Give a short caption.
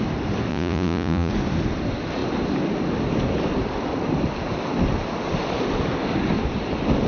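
Whitewater rapids rushing and splashing around a kayak, with water and wind buffeting the camera's microphone.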